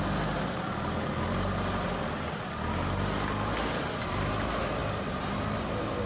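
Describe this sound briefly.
JCB 3DX backhoe loader's diesel engine working under load as the machine drives over loose soil with its loader bucket raised, the engine note rising and falling repeatedly.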